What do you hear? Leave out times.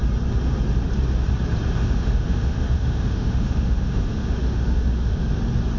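Steady, low cabin noise inside a Boeing 717 in flight: air rushing past the fuselage and the hum of its two tail-mounted Rolls-Royce BR715 turbofans, as the jet descends low over land on its approach to land.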